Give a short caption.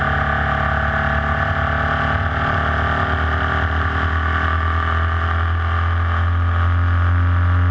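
Formula Vee race car's air-cooled Volkswagen flat-four engine at racing revs, heard from on board the car.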